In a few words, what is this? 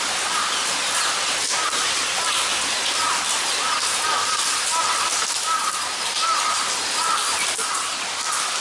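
guinea pig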